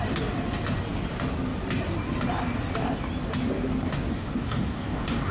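A sharp tick repeating at a fairly even pace, roughly twice a second, over a steady low background noise.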